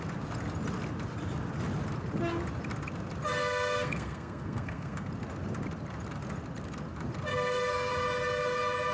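Two blasts of a two-tone horn, a short one about three seconds in and a longer one held through the last two seconds, over the steady rumble of a moving vehicle crossing the bridge.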